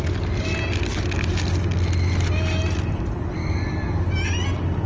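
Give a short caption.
Many short, high bird chirps and calls, some gliding up and some down, over a steady low hum.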